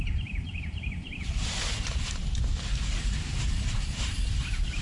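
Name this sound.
wind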